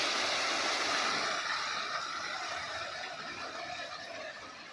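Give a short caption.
Crushed-stone ballast pouring from the bottom discharge chutes of BOBYN hopper wagons onto the track as the train rolls slowly past, a continuous rushing rattle.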